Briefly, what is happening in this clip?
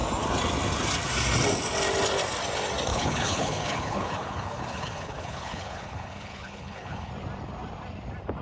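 Drag racing cars accelerating hard down the strip, their engines climbing in pitch as they pull away and fade, in three separate passes cut one after another.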